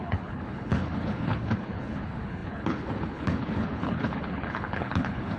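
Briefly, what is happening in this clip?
Aerial firework shells bursting: a series of sharp bangs.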